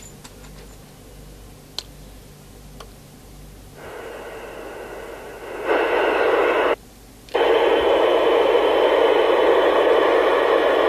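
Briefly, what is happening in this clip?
York JCB863 FM CB radio's speaker giving open-squelch receiver hiss from its roof aerial on empty channels, no station coming through.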